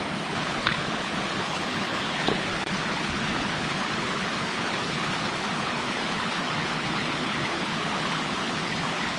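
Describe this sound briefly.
Small waterfall cascading over rocks into a shallow creek: a steady rush of running water.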